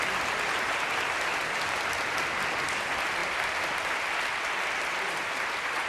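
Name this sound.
audience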